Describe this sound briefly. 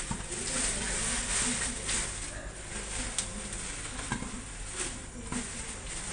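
Fish frying in hot oil in a covered steel wok, a steady sizzle with a few sharp clicks.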